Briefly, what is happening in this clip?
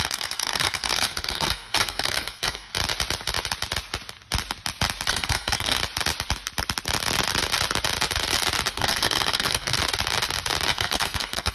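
Phantom Fireworks Cosmic Velocity ground fountain spraying sparks.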